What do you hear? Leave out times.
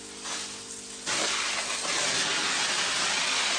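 PETRA battery-powered cart sprayer's electric pump humming steadily while water hisses from the hose nozzle and spatters on the shelving.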